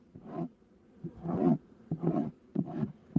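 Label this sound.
scraping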